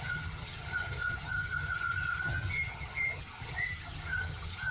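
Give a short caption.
White-rumped shama (murai batu) singing.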